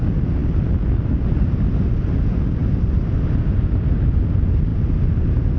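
Wind buffeting the microphone on a Honda XL650V Transalp motorcycle riding at road speed: a steady low rumble, with the bike's running noise underneath.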